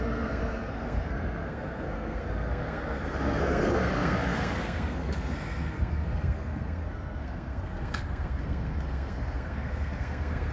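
Street traffic: a steady hum of road noise with a low rumble, and a vehicle passing close, swelling and fading about three and a half seconds in.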